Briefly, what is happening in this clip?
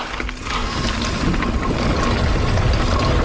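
Mountain bike ridden fast down a dirt forest trail.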